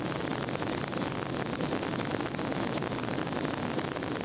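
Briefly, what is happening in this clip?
Steady noise of a jet airliner's engines and rushing air heard inside the passenger cabin during the climb after take-off.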